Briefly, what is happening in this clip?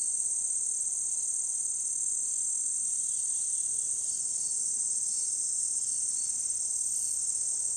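A steady, high-pitched insect chorus, like crickets trilling, that runs on without a break.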